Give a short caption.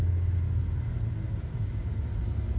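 Camper van driving down a dirt track: a steady low rumble of engine and tyres on the rough surface, with occasional knocks.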